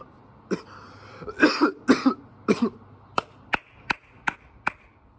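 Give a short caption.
A man coughing hard and repeatedly after a bong hit.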